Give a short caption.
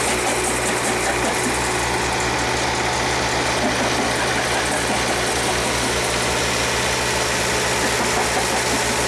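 Vintage Lokomo jaw rock crusher plant running, driven by its Caterpillar diesel engine.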